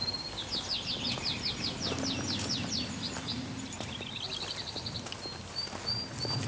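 A songbird singing high and clear: a held whistle, then a fast run of about a dozen sweeping notes, a short trill, and four brief whistles near the end.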